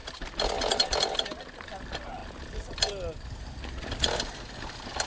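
Mountain bike riding down a rough dirt trail: a steady low rumble of wind on the microphone, with the bike's chain and frame rattling in quick clicks over the bumps.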